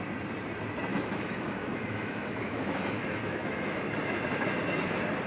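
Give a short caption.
A BNSF freight train of mostly empty intermodal well cars rolling past steadily, steel wheels running on the rails.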